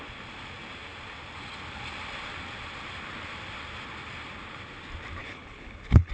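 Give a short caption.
Snowboard carving down a groomed run.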